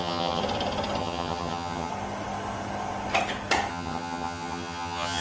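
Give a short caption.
Milling machine taking a facing cut with a 3/4-inch RMR end mill across the top of a cast rocker arm held in a vise, a steady cutting noise.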